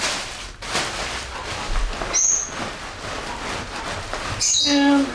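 Black plastic trash-bag liner and pack fabric crinkling and rustling as gear is pushed down into a backpack. A short high chirp sounds about halfway, and a louder, brief pitched cry near the end.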